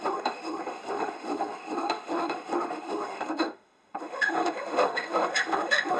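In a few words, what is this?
ring filer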